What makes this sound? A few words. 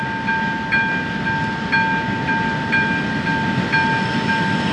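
crossing bell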